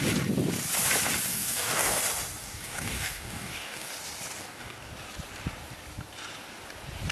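Skis scraping and hissing over snow during a downhill run, mixed with wind rushing over the microphone. The noise is loudest in two swells over the first two and a half seconds, then settles lower.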